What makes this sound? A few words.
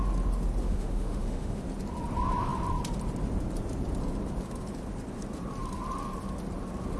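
bird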